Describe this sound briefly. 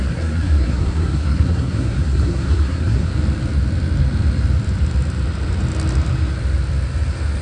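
Maruti Suzuki Wagon R driving, heard from inside the cabin: a steady low rumble of engine and tyre noise on the road.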